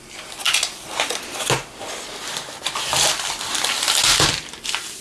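Plastic and paper packaging crinkling and rustling by hand as a diamond painting kit's contents are pulled out of a cardboard box, with several sharp crackles.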